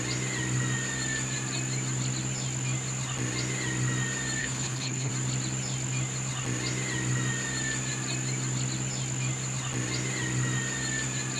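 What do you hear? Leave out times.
Steady high cricket-like chirring over a low hum.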